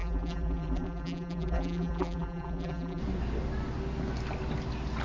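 A kitchen knife cutting and tapping on a cutting board while filleting a tiger pufferfish, with several sharp clicks scattered through. A steady low mechanical hum runs underneath.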